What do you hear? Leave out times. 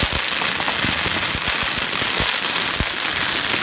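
Strings of firecrackers burning on the ground: a dense, continuous crackle of rapid small pops with louder bangs scattered through.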